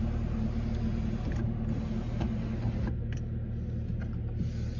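The 2019 Camaro ZL1's supercharged 6.2 L V8 idling steadily, heard from inside the cabin.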